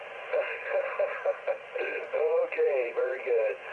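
Single-sideband voice received on an Icom IC-718 HF transceiver and heard through its speaker: a thin, narrow voice with no deep or high tones, talking with short pauses.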